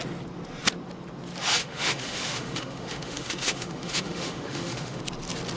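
Scattered sharp clicks and a few short scraping bursts over a steady low hum.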